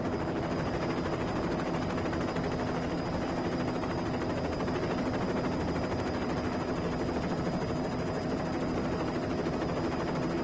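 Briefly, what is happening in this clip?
Diesel passenger train running along the line: a loud, steady drone with a few held tones over rumble and clatter.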